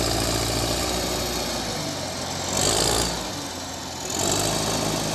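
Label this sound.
log loader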